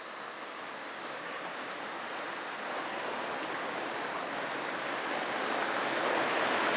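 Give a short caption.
Small white box truck coming up from behind on a cobblestone street.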